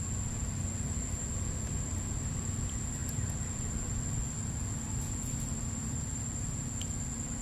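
Outdoor ambience: a steady, high-pitched insect tone over a low rumble, with a few faint ticks.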